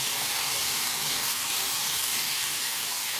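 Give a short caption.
Boiled dal poured into a kadai of hot tempering oil and spices sizzles loudly. The hiss starts suddenly and slowly dies down.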